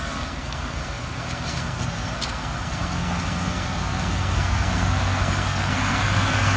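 Low, steady engine hum, growing louder over the last few seconds.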